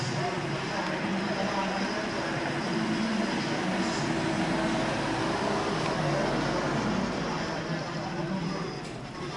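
Indistinct chatter of roadside spectators, with a car's engine running low in the background. The sound holds steady, with no single loud event.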